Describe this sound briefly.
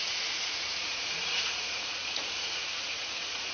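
Carne asada and marinated chicken frying on a hot Blackstone steel flat-top griddle: a steady, even sizzle, with a few light clicks and scrapes of metal tongs against the steel as the meat is turned.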